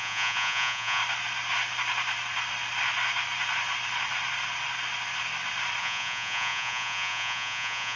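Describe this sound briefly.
Hallicrafters S-38 shortwave receiver giving out steady static and hiss through its speaker, tuned in the 40-meter ham band, with a low steady hum underneath.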